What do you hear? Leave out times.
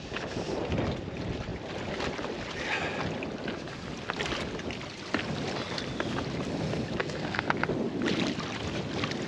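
Wind buffeting the microphone over sea water washing and splashing against shoreline rocks.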